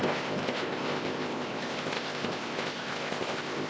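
Steady rushing noise of Niagara's American Falls, falling water and spray heard from the river below.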